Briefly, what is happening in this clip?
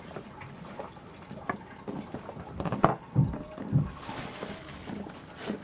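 Cardboard box and plastic bag being handled: rustling and scraping.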